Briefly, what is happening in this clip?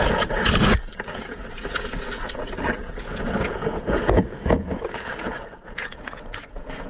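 Dry palm leaf bases on a Mexican fan palm scraping, rustling and crackling against a climber's rope lanyard, gloves and gear. Many short clicks and knocks come first.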